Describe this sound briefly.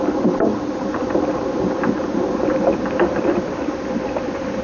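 Young Djungarian hamster nibbling seeds in a ceramic food dish: small, irregular crunching clicks over a steady low hum.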